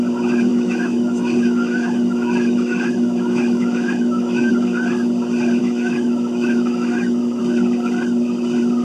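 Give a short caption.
A treadmill running under someone walking: a steady motor hum.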